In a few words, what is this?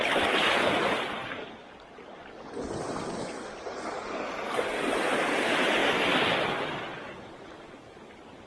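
sea waves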